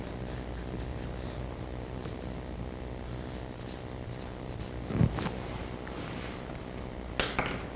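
Chipboard template being cut out by hand: faint, scratchy cutting strokes, with a dull knock about five seconds in and a couple more handling knocks near the end.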